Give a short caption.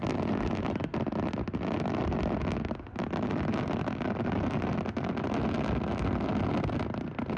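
Fireworks going off in a dense, unbroken barrage: many rapid bangs and crackles run together into a steady loud noise.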